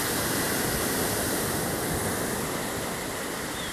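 Surf breaking and washing on a pebbly beach: a steady rushing hiss.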